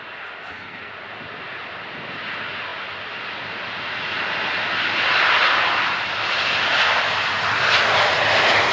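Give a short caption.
Boeing 767-300's twin jet engines at takeoff power.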